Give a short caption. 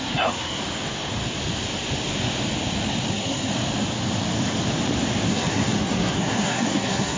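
Steady rush of ocean surf breaking on the beach, mixed with wind on the microphone.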